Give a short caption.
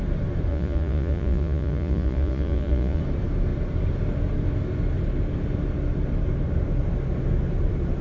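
Steady road and engine noise inside a car's cabin at motorway speed: a continuous low rumble of tyres and engine with no change in level.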